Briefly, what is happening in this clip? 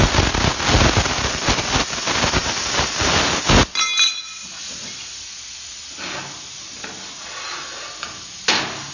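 MIG welding on sheet steel: the arc crackles and hisses steadily in several runs, each broken off abruptly.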